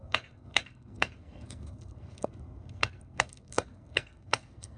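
Sharp wooden knocks, about eleven of them at roughly two a second with a short break near the middle: a TOPS Desert Son knife with a 3-inch blade being batoned down through a piece of wood on a chopping stump.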